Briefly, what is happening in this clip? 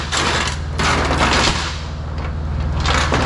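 Steel transport chain clanking and rattling against an aluminium flatbed trailer deck as it is gathered up and lifted by hand, with a steady low hum underneath.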